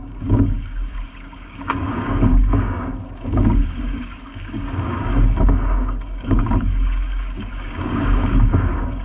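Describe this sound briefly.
Rowing shell under way.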